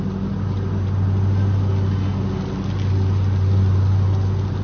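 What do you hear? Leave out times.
Lawn mower engine running steadily.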